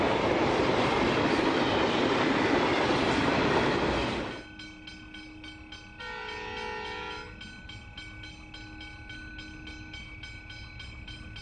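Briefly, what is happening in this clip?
Diesel-hauled container freight train passing close by.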